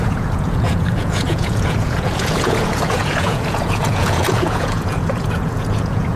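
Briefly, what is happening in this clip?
Steady wind rumble on the microphone over lapping bay water, with a few brief splashes from a dog paddling.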